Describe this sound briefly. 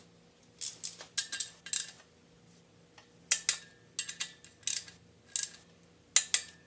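Click-type torque wrench clicking off as engine main-cap bolts reach torque, in sharp metallic clicks, singly and in quick pairs and clusters, with the clink of the socket going onto the bolts.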